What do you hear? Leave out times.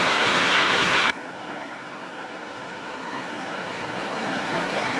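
Steady vehicle noise.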